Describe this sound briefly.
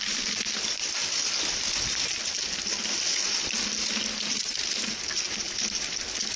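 Steady hiss of a bicycle riding along pavement, with many irregular clicks and rattles over it.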